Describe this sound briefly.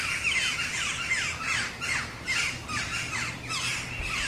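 Thick tomato sauce with pasta bubbling at a boil in a pot, a faint steady run of quick plops and pops.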